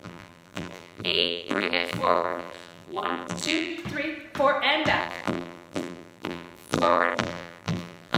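A woman's voice speaking in short phrases, with sneaker steps and taps on a hardwood floor between them.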